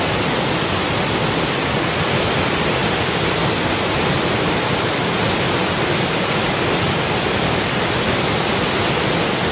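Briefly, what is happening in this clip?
Waterfall pouring down a rock face into a rock pool.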